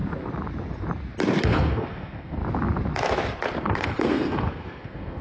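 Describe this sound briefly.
Display fireworks going off in a steady run.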